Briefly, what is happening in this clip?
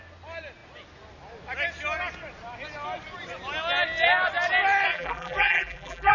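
An umpire's whistle, one short, shrill blast, with men shouting on the field around it.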